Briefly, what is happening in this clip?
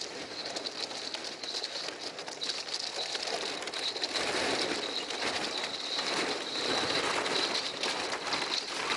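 A steel-hulled barge breaking through canal ice.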